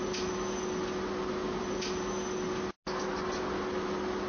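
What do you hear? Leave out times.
Background noise of the recording.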